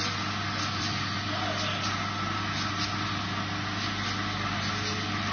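Felt-tip marker strokes rubbing faintly on paper while colouring, repeating every half second or so, over a steady low hum.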